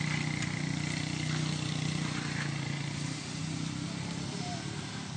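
Steady low engine hum, even in pitch throughout.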